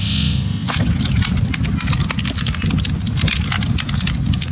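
Wood fire in a metal fire pit crackling, with irregular sharp pops starting about half a second in over a low, steady rumble.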